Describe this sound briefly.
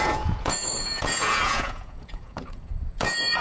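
Pistol shots fired at steel plate targets, the hits ringing with a metallic clang.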